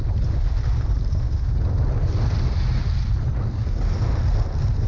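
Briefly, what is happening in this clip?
Wind buffeting an action camera's microphone during a ski run downhill, a steady rumble, with the skis hissing and scraping over packed snow, swelling and easing as the skier turns.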